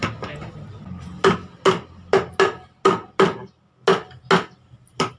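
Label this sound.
metal tapping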